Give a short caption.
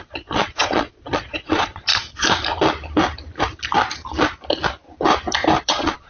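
Close-miked mouth sounds of eating fatty goat-meat curry with finger-millet dhido by hand: wet chewing and smacking.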